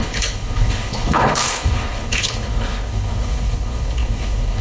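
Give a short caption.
A few short, sharp plastic clicks and snaps as orange packing clips and ties are worked off the Robo R2 3D printer's steel guide rods.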